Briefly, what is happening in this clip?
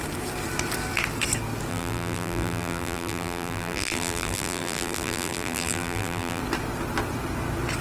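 Irregular sharp plastic clicks and taps as a lip gloss tube is handled and opened with gloved hands.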